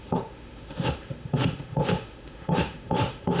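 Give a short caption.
Kitchen knife chopping on a wooden cutting board: a run of strikes cutting red chilies, a pause.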